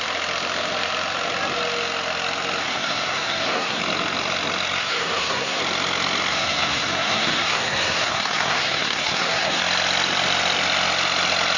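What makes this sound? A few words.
tractor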